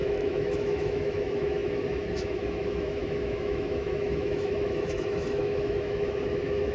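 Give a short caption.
Steady machine hum holding one constant mid-pitched tone over a bed of even noise, with a few faint sharp clicks of metal toenail clippers snipping nails.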